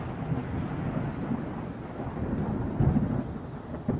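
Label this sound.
thunderstorm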